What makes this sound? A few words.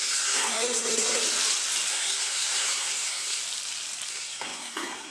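tempering sizzle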